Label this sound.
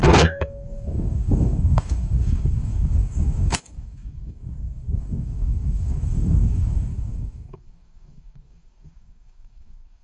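shotgun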